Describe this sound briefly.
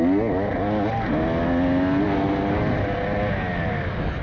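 Off-road dirt bike engine revving up and down again and again as the bike is ridden hard over rough ground, with scattered knocks.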